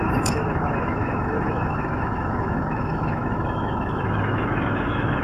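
Steady road and engine noise of a moving motor vehicle, with a faint click about half a second in.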